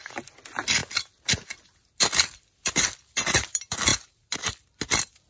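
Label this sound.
hand trowel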